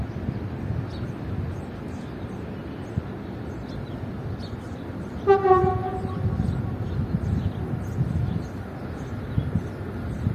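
The horn of a TerraSur UTS444 electric multiple unit approaching the station sounds one short single-note blast about halfway through, over a low steady rumble.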